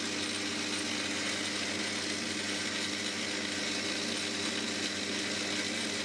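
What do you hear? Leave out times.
Metal lathe running steadily while turning down a 304 stainless steel shaft, the cutting tool peeling off long stringy chips: a steady machine hum with a hiss over it.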